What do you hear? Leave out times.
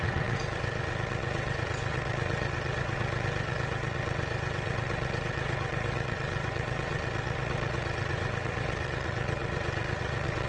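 Mahindra tractor's diesel engine running steadily while it pulls a pine log on a chain from its rear boom pole.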